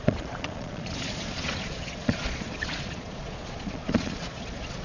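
Water poured from a plastic tub over a wet kick net, splashing and trickling through it into a sorting tray, to rinse the stream invertebrates out of the net. The pouring swells about a second in and eases off after a couple of seconds, with a few sharp knocks from handling the tub and tray.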